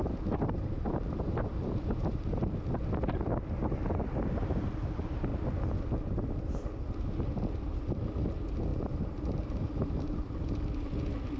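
Wind buffeting the microphone of a camera on a moving bicycle, over the rolling rumble of tyres on a concrete path, with frequent small clicks and rattles from the bike.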